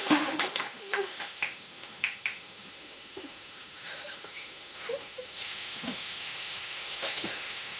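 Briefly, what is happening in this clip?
Kitchen sink tap running, with water splashing as someone bends under it to drink or rinse the mouth.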